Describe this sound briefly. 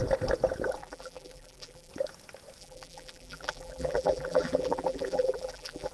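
Water sounds from a swimmer on the reef.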